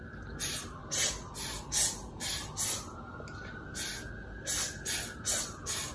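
A rapid series of short, sharp hissing exhales, about two a second with a brief pause about halfway. Each puff is pushed out by a quick pull of the abdominal muscles in a singing breath-support exercise.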